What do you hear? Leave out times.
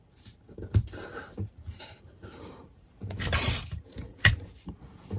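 Masking tape being pulled off the roll and torn into strips.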